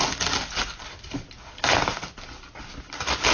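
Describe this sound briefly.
Cardboard shipping box being torn open by hand: tape and cardboard flaps ripping in several short bursts, with rustling and handling of the box between them.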